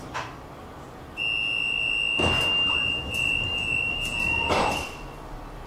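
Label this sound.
tram door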